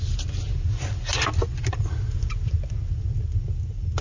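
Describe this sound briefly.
Wood fire crackling in a stone fireplace: irregular snaps and pops.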